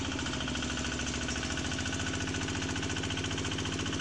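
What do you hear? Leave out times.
Small tractor's engine running hard under load as the tractor labours through deep sand.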